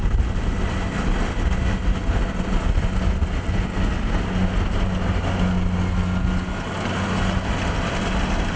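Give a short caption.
Kubota DC-70 rice combine harvester working in the field: its diesel engine and threshing machinery run with a steady, loud drone.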